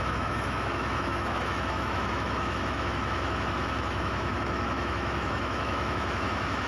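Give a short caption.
Steady cabin noise of a bus driving on a wet road: the engine running and the tyres hissing on the wet surface.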